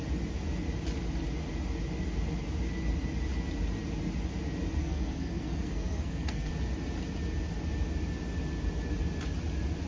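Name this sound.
rumble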